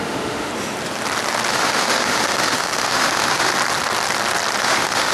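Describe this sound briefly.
Thunder rumbling.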